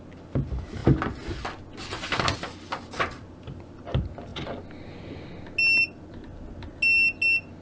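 GVDA GD166B clamp meter's non-contact voltage buzzer beeping, detecting voltage at the adapter: one high beep about five and a half seconds in, then two more close together about a second later. Before the beeps, plastic clicks and rustling as the meter is moved against the yellow outlet adapter.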